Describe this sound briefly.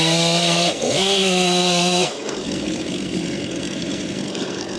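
Stihl chainsaw idling.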